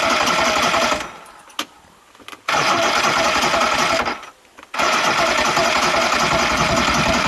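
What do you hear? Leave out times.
Johnson V4 two-stroke outboard being cranked by its electric starter: a quick blip.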